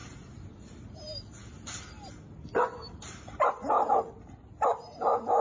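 Pit bull-type dogs barking: a couple of faint whines, then from about three seconds in a run of short, sharp barks in quick clusters of two and three.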